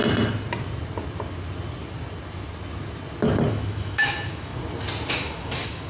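Wooden spatula knocking against a coated wok while stirring shrimp in sauce: a few taps near the start, two sharper knocks about three and a half and four seconds in, and fainter taps after.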